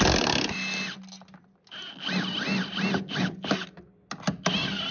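Cordless impact wrench with a 16 mm socket breaking loose a snowmobile's rear suspension mounting bolt: a loud burst of impacting, then the motor spinning the bolt out in uneven spurts of rising and falling whine, and another short burst near the end.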